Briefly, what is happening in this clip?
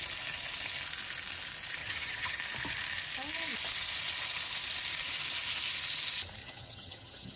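Food sizzling and frying in a hot pan.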